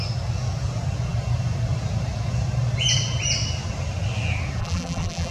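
A bird gives two short, high, whistled chirps about three seconds in, then a fainter falling note. A steady low rumble runs underneath.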